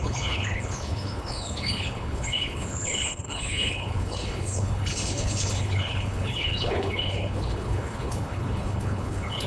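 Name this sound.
songbird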